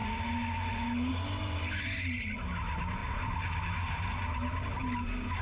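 BMW E46 drift car's engine revving hard, its pitch rising and falling as the throttle is worked, with the rear tyres squealing as the car slides sideways through a drift. A short hiss rises over it about two seconds in.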